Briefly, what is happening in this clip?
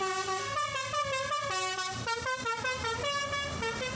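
Bus telolet horn of the basuri type playing a quick multi-note tune, the pitch stepping up and down note by note.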